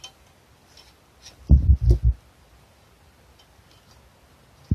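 Small metal parts of a Mercedes 722.6 valve body being handled by hand: a spring-loaded valve and its spring worked out of the bore, giving faint clicks, a quick run of soft knocks about one and a half seconds in, and a sharp click near the end.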